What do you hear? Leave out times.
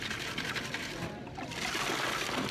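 Gravel rattling against a perforated screen and water sloshing as a gold-panning classifier is shaken back and forth in a tub of water.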